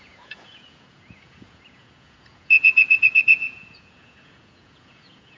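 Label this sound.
whistle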